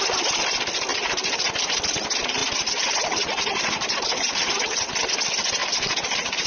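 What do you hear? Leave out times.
Recorded agitated chatter of a sooty-headed bulbul (kutilang) played loud through a phone speaker as a lure call: a dense, harsh, rapid chattering.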